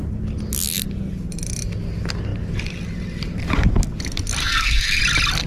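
Spinning reel being cranked to bring in a hooked fish: scattered clicks and scraping that get louder and busier about three and a half seconds in.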